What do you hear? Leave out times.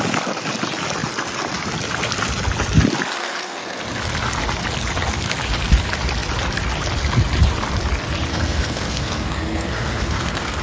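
Floating pond fountain spraying water up and letting it fall back onto the pond surface, a steady splashing.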